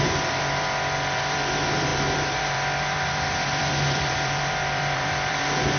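Pressure washer running steadily, its pump humming under the hiss of the water jet spraying onto a car's door panel and sill to rinse it.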